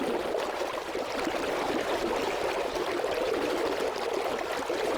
river Drava, Loka - legs and river, close-up flux